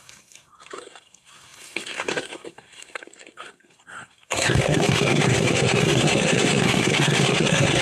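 Honda-type 2-inch petrol water pump's small single-cylinder engine starting suddenly about halfway in and running with an even, rapid pulse for about four seconds before dying away near the end. Before that, only faint knocks from handling the pump.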